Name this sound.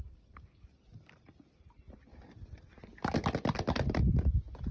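pouring water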